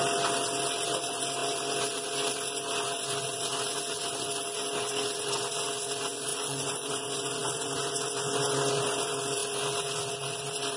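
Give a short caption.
Pressure washer running steadily. Its pump motor hums, and its water jet sprays and scours the fiberglass hull bottom and the rotten wooden floor stringers of a gutted boat.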